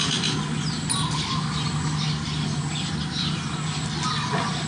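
Outdoor background: a steady low hum, like distant traffic or a running motor, with faint bird chirps scattered through it.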